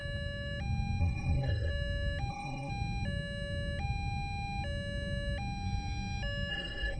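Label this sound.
crossing siren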